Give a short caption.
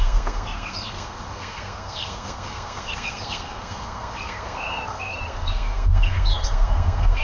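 Songbirds chirping and singing, with many short, quick calls overlapping throughout.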